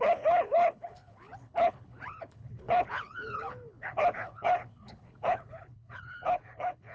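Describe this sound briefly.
A pack of sled dogs barking, yelping and yipping excitedly, many short calls tumbling over one another with pitch sliding up and down, at feeding time while lumps of seal blubber are handed out.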